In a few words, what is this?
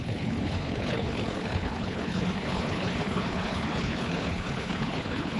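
drone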